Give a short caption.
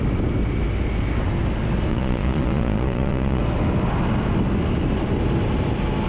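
Triumph Tiger 1200's three-cylinder engine running under way, with the wind and road noise of riding.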